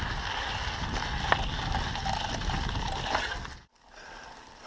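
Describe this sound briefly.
Mountain bike riding on a dirt trail: tyres on dirt and rock, bike rattle and wind buffeting the microphone.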